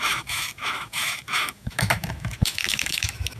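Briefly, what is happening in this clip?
Posca paint marker being shaken, the mixing ball inside rattling in several short bursts. Between the bursts the marker's felt tip scratches across the paper as areas are coloured in.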